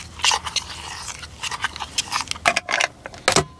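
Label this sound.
coffee maker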